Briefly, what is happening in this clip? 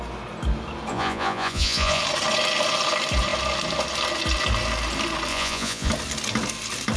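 Homemade shrimp burger patty frying in a pan.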